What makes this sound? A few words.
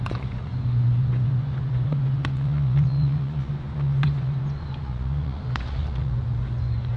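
ball into glove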